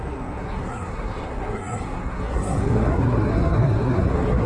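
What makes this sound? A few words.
traffic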